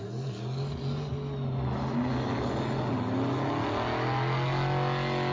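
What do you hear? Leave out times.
Drag-race cars at the starting line doing a burnout.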